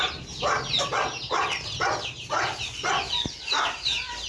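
A chicken clucking in a steady series, about two short clucks a second.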